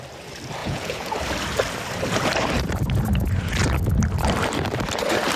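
Strong wind blowing across the microphone, with water splashing around a Sunfish sailboat's hull in gusts of over 30 knots. The low rumble eases briefly just after the start, then builds again.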